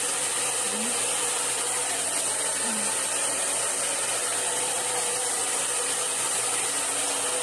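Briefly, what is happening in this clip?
A handheld hair dryer blowing steadily: a constant rush of air with a steady motor hum underneath, unchanging throughout.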